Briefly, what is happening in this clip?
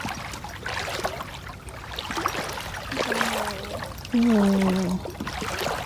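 Feet wading through shallow floodwater: soft, continual sloshing and small splashes.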